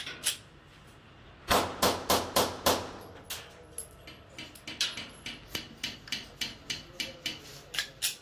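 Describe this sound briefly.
Customised Glock 34 pistol fired in three rapid bursts of several shots each, with quieter sharp cracks at a steady pace between the bursts.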